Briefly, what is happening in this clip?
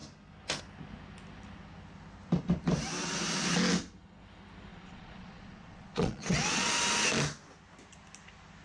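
Electric screwdriver driving screws into a TV's plastic back cover.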